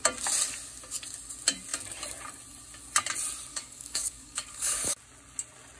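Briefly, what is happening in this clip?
Cubed beef steak and onion sizzling in a cast-iron skillet, with a spatula scraping and stirring against the pan.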